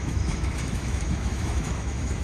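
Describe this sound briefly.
Slow-moving goods train of covered freight wagons rolling past on the rails: a steady low rumble of wheels on track, with occasional faint clicks.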